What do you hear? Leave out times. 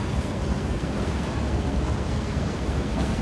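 Harbour ambience: a steady low rumble of wind and water, with wind on the microphone.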